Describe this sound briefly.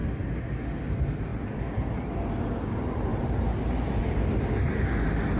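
Road traffic: a steady rushing vehicle noise that slowly grows louder.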